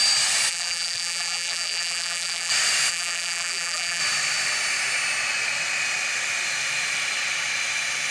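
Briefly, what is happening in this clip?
Twin Pratt & Whitney Canada JT15D turbofans of a Cessna Citation I/SP whining and hissing at low taxi power.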